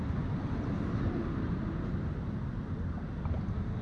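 Steady road traffic noise from cars driving on the roadway just below the walkway, an even low rumble.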